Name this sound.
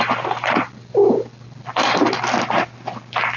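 cat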